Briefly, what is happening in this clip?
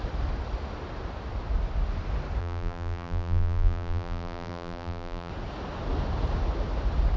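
Surf washing on the beach, swelling and easing in slow surges, with wind buffeting the microphone.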